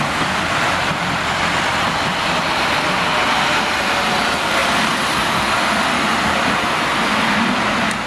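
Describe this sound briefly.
Steady street traffic, with cars and trams passing.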